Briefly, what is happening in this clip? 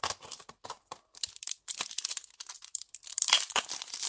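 Paper and plastic packaging crinkling and rustling as photocards and a folded photo sheet are handled, in irregular bursts.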